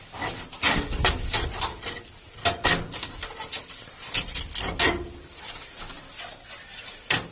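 Irregular clicks, knocks and scraping as a graphics card is worked down into the PCIe slot of a motherboard inside a PC case.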